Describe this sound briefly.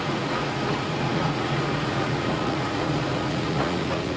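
Washing machine running, with water rushing and a steady motor hum.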